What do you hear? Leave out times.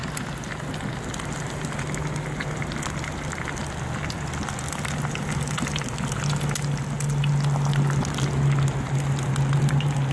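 Eggs and bacon frying in a cast-iron skillet over a wood fire: a steady sizzle of spitting fat with scattered louder pops and crackles, over a low steady hum.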